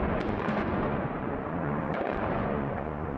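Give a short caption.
Barrel-bomb explosion heard from a distance: a long rolling rumble that swells.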